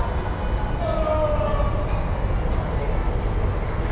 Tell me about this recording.
"Round one pm with sun and dog in the time of COVID19" Soundscape, Chapter XXXII of Ascolto il tuo cuore, città. I listen to your heart, city, Friday April 3rd 2020. Fixed position on an internal terrace at San Salvario district Turin, twenty four days after emergency disposition due to the epidemic of COVID19. Start at 1:09 p.m. end at 01:42 p.m. duration of recording 33’04”.